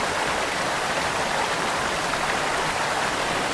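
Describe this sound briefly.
Small waterfall and stream: water pouring and splashing steadily down shallow rock ledges in an even rush.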